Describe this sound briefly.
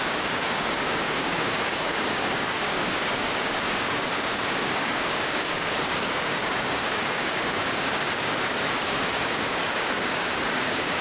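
The Crystal River rushing and tumbling over the falls beside the mill: a steady, unbroken roar of falling water.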